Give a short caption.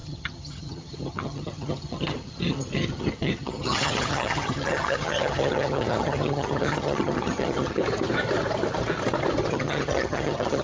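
Pigs grunting.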